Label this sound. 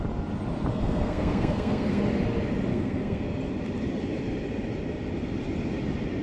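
freight train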